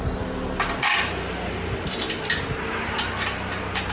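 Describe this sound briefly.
Small metal bolts, washers and tools clinking and rattling against the steel frame of home exercise equipment as it is bolted together.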